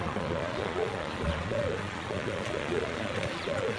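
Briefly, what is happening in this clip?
A dove cooing faintly in a long run of short, arched coos, with a few faint chirps from other small birds.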